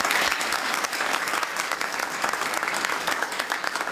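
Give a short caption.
Audience applauding, many hands clapping.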